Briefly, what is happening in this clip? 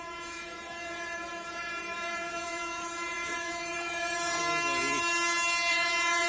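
An approaching express train's locomotive horn, sounded as one long continuous blast that grows steadily louder as the train closes in at speed.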